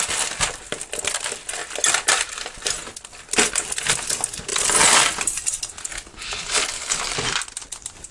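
A bagful of mixed costume jewelry pouring out of a plastic bag into a plastic box: many small pieces clattering and clinking against each other, with the plastic bag crinkling. The loudest rush of pieces comes about four and a half seconds in, and the sound thins to scattered clicks near the end.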